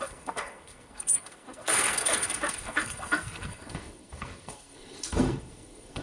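Domestic decoy duck hens quacking in short, irregular calls, mixed with a sharp click about a second in and a low thump near the end.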